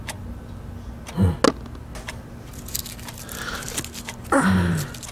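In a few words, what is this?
clock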